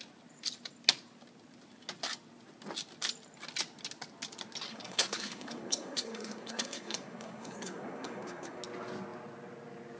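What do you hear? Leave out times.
An Oriental cat's claws clicking and scratching on a lattice fence as it climbs up it, in many quick, irregular taps.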